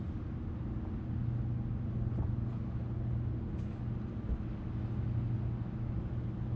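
Car engine idling steadily, a constant low hum, with a soft thump about four seconds in.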